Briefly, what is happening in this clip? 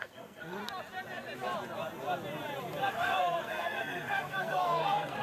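Several people's voices overlapping: players and spectators around a football pitch talking and calling out at once, with no single clear speaker.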